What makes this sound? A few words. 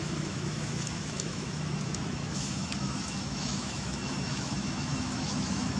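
vehicle engine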